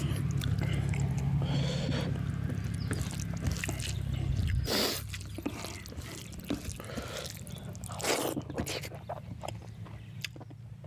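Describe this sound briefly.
Close-up chewing and crunching of someone eating fried fish and rice by hand, with many small wet clicks and smacks.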